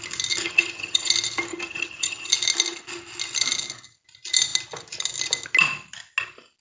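Lumps of rock sugar clattering into a glass jar as they are pushed out of a ceramic bowl with a spoon. The rattling clinks come in quick runs, then a few separate ones, the sharpest about five and a half seconds in.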